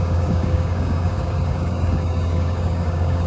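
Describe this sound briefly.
JCB 315LC Xtra tracked excavator's diesel engine running steadily with a low drone while the boom and arm are raised and the bucket lifted.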